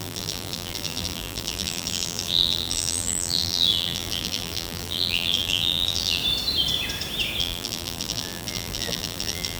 Soundscapes > Nature
20250418 12h00-15h00 - Gergueil forest chemin de boeuf
field-recording, Rural, country-side, Zoom-H2N, nature, forret, ambiance, France, spring, Cote-dor, H2N, 2025, Bourgogne-Franche-Comte, MS, 21410, windless, ambience, Mid-side, April, Forest, birds, Gergueil